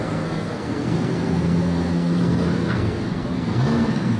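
Vintage racing car engine running at low speed as the car drives past, holding a steady note, then rising and falling in pitch as the revs change near the end.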